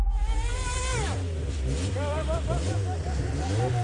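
Electric dirt bike motor whining: a high whine that swells and then falls away about a second in, with men's voices around it.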